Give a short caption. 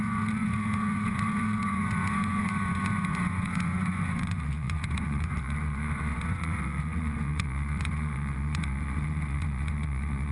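Snowmobile engine running hard as the sled drives across snow, heard close up from on board; its pitch rises and dips with the throttle.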